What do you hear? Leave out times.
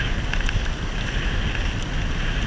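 Wind rushing over the microphone of a camera on a moving bicycle.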